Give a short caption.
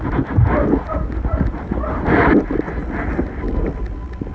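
A dog moving about right up against the phone.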